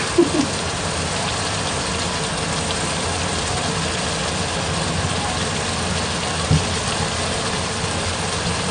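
Kaleji (liver curry) sizzling steadily in oil in a frying pan, a constant hiss, with a soft knock about six and a half seconds in.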